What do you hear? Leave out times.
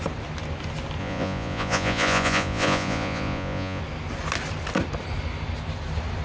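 Plastic CD jewel cases clacking as a hand moves through a stack of them.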